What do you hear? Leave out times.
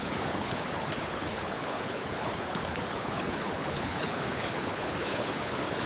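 River water rushing steadily over rocky rapids, an even, unbroken noise.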